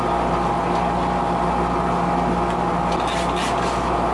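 A steady motor hum with a fixed tone. A handful of quick scratchy sounds come about three seconds in.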